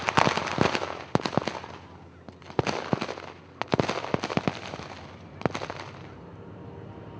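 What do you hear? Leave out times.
A demolition charge going off on a beach.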